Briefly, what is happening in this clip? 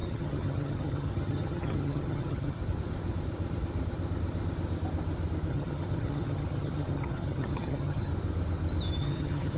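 1968 Ford Galaxie's 390 four-barrel V8 idling steadily, a low even rumble.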